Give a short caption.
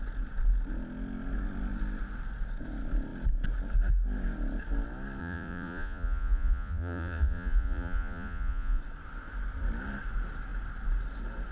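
Dirt bike engine revving up and easing off again and again.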